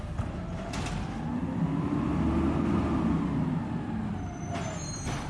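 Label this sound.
garbage truck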